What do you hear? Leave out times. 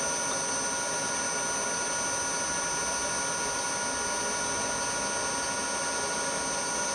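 Milling machine spindle running at a constant speed: a steady whine made of several held tones, with no change in pitch or level.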